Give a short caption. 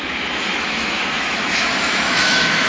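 Twin-engine jet airliner on landing approach passing close.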